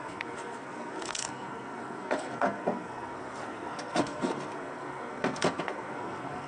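Handling noise: scattered light clicks and knocks, with several sharper knocks in the middle, over a steady background hiss.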